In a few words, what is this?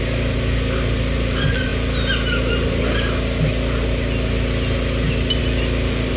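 puppy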